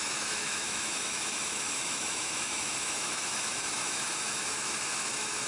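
Claas Lexion 8800 combine harvester working through standing wheat with a stripper header: a steady, even rushing machinery noise.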